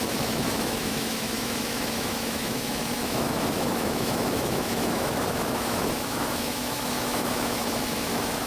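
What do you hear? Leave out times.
A camera drone's electric motors and propellers running steadily, heard from its own onboard camera: a constant hum with a rushing noise of prop wash and wind on the microphone.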